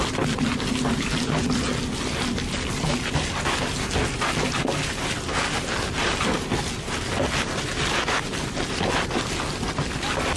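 Gloved hands kneading and squishing a mass of ground raw chicken in an aluminium foil pan: irregular wet squelches and squishes, with a few sharper crackles scattered through.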